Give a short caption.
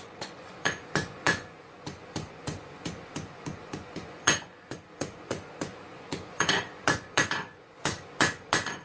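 Ball-peen hammer striking hot steel on an anvil while forging a knife blade, in quick runs of blows separated by short pauses. Each blow rings with a bright metallic ping from the anvil.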